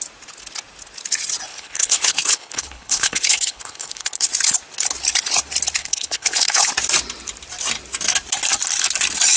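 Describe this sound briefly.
Thin aluminium foil wrapper of a Kinder Surprise Maxi chocolate egg being slit, peeled and pulled off by hand. It crinkles and crackles in irregular bursts.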